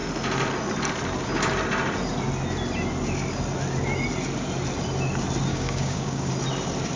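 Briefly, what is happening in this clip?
Outdoor ambience aboard an open chairlift.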